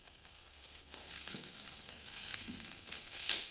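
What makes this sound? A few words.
bubble wrap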